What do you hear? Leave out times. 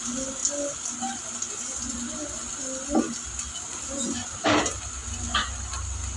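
Pancake batter sizzling in a frying pan, with a wooden spatula tapping and scraping against the pan.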